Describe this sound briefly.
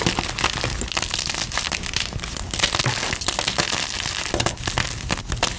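Blocks of purple-dyed gym chalk (magnesium carbonate) crushed by hand, with continuous crunching and crackling as they break into chunks and powder.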